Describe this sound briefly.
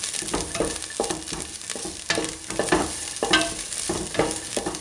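Onion, garlic and ginger sizzling in hot oil in a stainless steel pan, with a spatula stirring and scraping across the pan's bottom in many short strokes.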